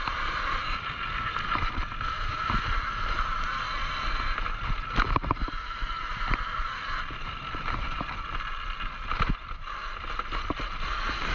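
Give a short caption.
Talaria Sting electric dirt bike riding along a rough dirt trail: a steady whine from the electric drivetrain over the rumble of tyres on dirt and wind on the microphone, with frequent knocks as it goes over bumps.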